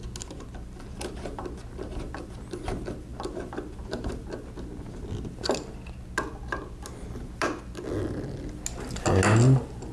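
A screwdriver tightening screws into the metal frame of a 1920s Monroe mechanical calculator: faint, irregular clicks and ticks of the driver and screws, with a few sharper clicks in the middle. A brief louder sound comes near the end.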